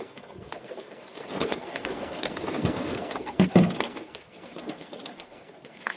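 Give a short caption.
Domestic pigeons cooing in an enclosed loft.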